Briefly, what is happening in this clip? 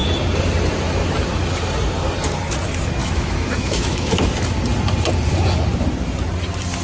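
Steady motor-vehicle engine and road noise, a low rumble with a few faint clicks scattered through it.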